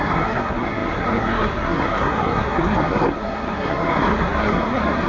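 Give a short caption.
Engine and road noise from a moving vehicle, steady and continuous.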